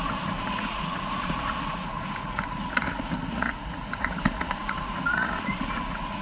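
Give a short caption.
Steady rush of air over a hang glider in strong, gusty flight, with frequent short knocks and flutter from the sail and frame.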